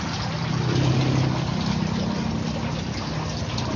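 Water trickling and pouring steadily as it flows through a small pump-fed aquaponic system's grow pipes. A low hum swells up and fades in the middle.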